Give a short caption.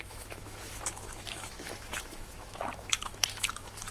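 Close-miked eating: chewing and biting into glazed braised meat, many small clicks with a few louder bites, over a steady low hum.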